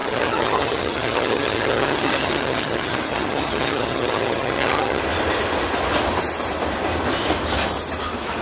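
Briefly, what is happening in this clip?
Freight train cars, boxcars and pole-loaded flatcars, rolling past close by: a steady, unbroken rumble and rattle of steel wheels on rail.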